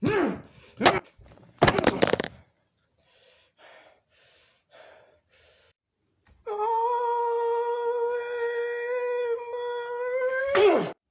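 A man's voice grunting in short bursts with a few sharp thuds, then a long held wail of about four seconds on one steady pitch that drops away at the end.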